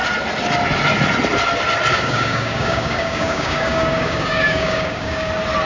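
A helicopter flying overhead: steady rotor and engine noise with a thin whine that slowly drops in pitch as it passes.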